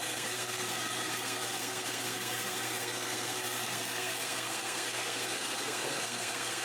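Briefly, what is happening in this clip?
Milling machine cutting metal with a heavy chip load.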